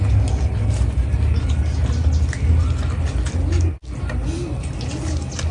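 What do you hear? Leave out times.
Eating sounds of people eating chole bhature by hand: chewing and small smacking clicks over a steady low hum.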